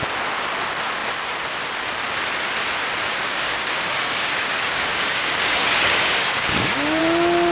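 Air rushing over an FPV model airplane's onboard microphone while it glides with the motor throttled off: the motor's whine drops away right at the start, leaving only wind noise, which grows louder about five and a half seconds in. Near the end the motor spins back up with a rising whine and settles to a steady tone.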